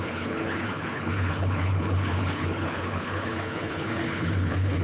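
A moving passenger train heard from inside its corridor: a steady rumble and hiss, with a deep hum that swells twice.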